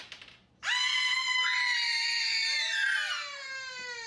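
A child's long, loud, high-pitched shriek, held for about three seconds and sliding down in pitch at the end, just after a few short clicks.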